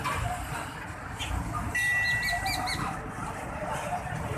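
A bird calling: a steady high whistle about two seconds in, then a quick run of four short rising-and-falling notes.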